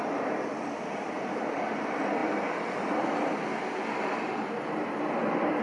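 Pratt & Whitney PW1400G geared turbofans of an Irkut MC-21-300 airliner in flight, heard from the ground as a steady jet rush that swells slightly as the aircraft passes.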